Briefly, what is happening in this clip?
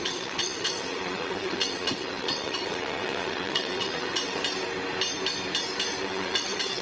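Freight train wagons rolling past at speed, their steel wheels clattering over the rail joints in a continuous clickety-clack over a steady metallic drone.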